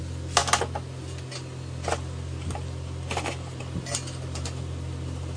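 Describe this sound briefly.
A few sharp clicks and knocks as the table saw's rip fence is set.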